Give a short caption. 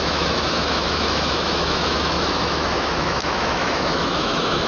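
Small waterfall pouring over stacked rocks into a pond.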